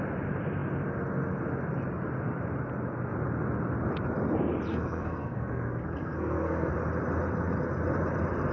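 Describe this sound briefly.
Honda Revo 110 underbone motorcycle's small single-cylinder four-stroke engine running steadily while riding, largely covered by a loud, even rush of wind on a chest-mounted phone's microphone.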